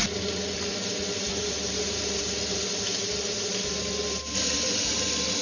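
Steak pieces sizzling steadily in oil and butter in a frying pan, a continuous hiss, as they are turned over with tongs.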